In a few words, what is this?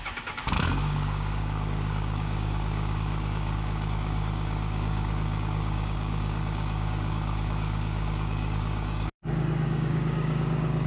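diesel engine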